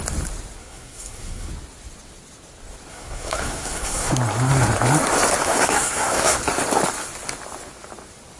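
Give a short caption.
Footsteps and clothing brushing through dense dry grass and bare bushes: two long stretches of rustling with a few sharp twig snaps.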